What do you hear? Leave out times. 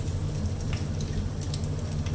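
Minced garlic frying gently in oil in a frying pan, with scattered small pops and crackles, over a steady low hum.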